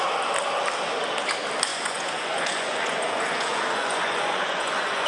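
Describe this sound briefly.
Many small, sharp clicks of celluloid-type table tennis balls hitting bats and tables at several tables at once, over a steady hubbub of voices.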